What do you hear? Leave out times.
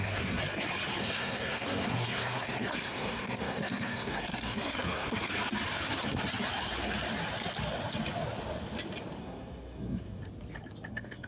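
Live-steam garden-railway train running, heard from aboard.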